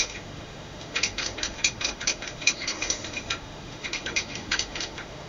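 Front-panel push buttons of an Advantest R6142 programmable DC voltage/current generator being pressed over and over, faint sharp clicks about four or five half a second in three runs with short pauses between. They step the calibration value up at the 1.6 mA calibration point.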